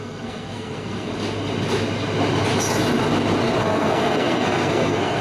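Yellow State Railway of Thailand track vehicle passing close on the near track: rumble of its wheels on the rails, swelling to its loudest about two and a half to three and a half seconds in and dying away toward the end, over a steady low hum.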